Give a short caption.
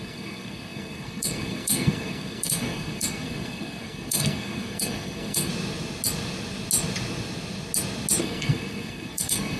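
Computer mouse clicking.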